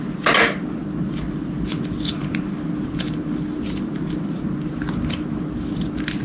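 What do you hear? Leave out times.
Hands squeezing, stretching and pulling apart slime, making irregular sticky crackling and tearing sounds in scattered clusters with quiet gaps between.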